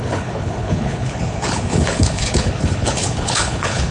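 Handling noise from writing something down by hand: light, irregular taps and clicks that thicken from about one and a half seconds in.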